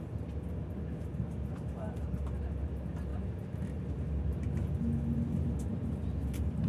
Azambuja, on the train to porto - phone conversation
a man talking on the phone during the journey to porto. the conversation went on for over two hours. in the background hum and rumble of the train.